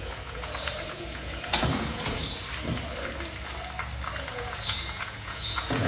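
A metal utensil knocks against a cooking pan twice, sharply about one and a half seconds in and heavier near the end, over a steady low hum. Short high bird chirps come in between.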